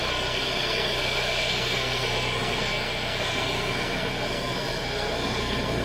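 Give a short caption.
Hand-held gas melting torch flame burning with a steady rushing hiss.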